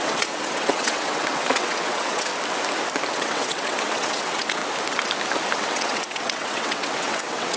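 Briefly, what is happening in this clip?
Steady rain falling, with many sharp individual drop strikes ticking close by over a dense, even hiss.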